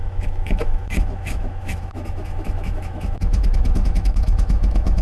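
Large kitchen knife chopping ginger on a wooden cutting board: scattered strokes at first, then a fast, even run of knife strikes that stops suddenly near the end.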